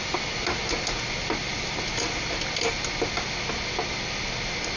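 Irregular light clicks and taps, a dozen or so, as a laptop logic board is handled and repositioned on the bench, over a steady faint hiss.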